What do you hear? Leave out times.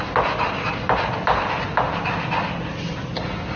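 Chalk writing on a blackboard: an irregular run of sharp taps and short scratches as letters are formed.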